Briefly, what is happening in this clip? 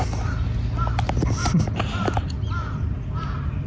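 Crows cawing repeatedly in a run of short calls, over a steady low hum.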